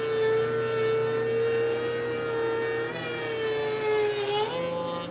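Grizzly shaper cutting a groove in an oak cabinet board, its steady motor whine mixed with the hiss of the cutter in the wood. Toward the end the pitch sags under load, then jumps back up as the board clears the cutter and the cutting noise stops.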